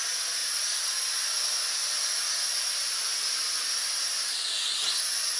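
XK Alien X250 quadcopter's motors and propellers whining steadily in hovering flight, with one motor freshly replaced. The high whine dips in pitch and comes back up about four and a half seconds in.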